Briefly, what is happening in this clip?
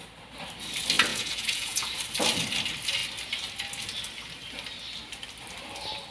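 Battered corn kernels spooned into hot oil in a metal wok, crackling and spattering as the batter fries.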